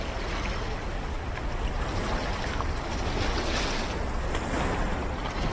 Kantrida, Rijeka, Snow near the sea
Sea splashing on the beach covered full of snow.